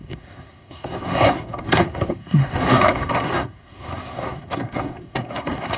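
Plastic packaging being handled as figure accessories are taken out: rustling and scraping in bursts, with one sharp click about one and a half seconds in.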